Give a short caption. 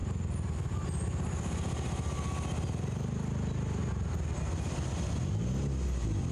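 Motorcycle engine running while riding, a loud low rumble that goes on without a break.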